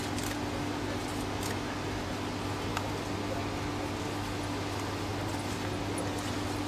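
A steady low mechanical hum over even background noise, with a few faint clicks.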